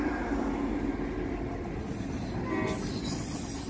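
Diesel locomotives of a CSX freight train passing close, engines running, with the tail of a horn blast fading out in the first half second. A brief squeal comes just under three seconds in, followed by wheel and rail noise as the locomotives give way to the freight cars.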